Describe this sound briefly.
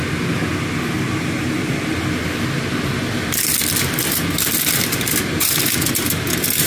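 Chicken drumsticks sizzling in hot oil in a pan, over a steady low hum.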